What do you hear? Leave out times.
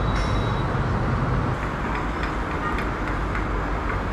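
Jet airliner engines running, heard as a steady rushing noise with a low rumble.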